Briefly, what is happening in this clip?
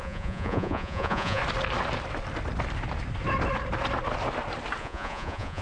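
Mountain bike rolling fast over a rough gravel trail, with a heavy rumble of tyres, chatter and wind on the helmet-camera microphone. A buzzing tone comes and goes in short spells, over and over: the rear hub's freewheel ratcheting as the rider coasts between pedal strokes.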